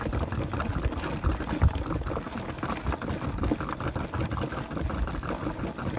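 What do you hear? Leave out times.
Coolant boiling and gurgling in a car's expansion tank, an irregular crackly bubbling that goes on without a break: the sign of an overheating engine.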